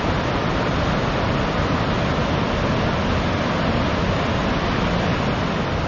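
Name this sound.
river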